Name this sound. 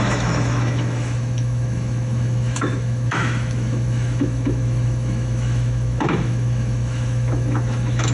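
lathe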